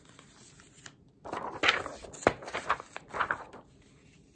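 Sheets of patterned scrapbook paper rustling and sliding as they are handled and laid flat, starting about one and a half seconds in, with one sharp tap partway through.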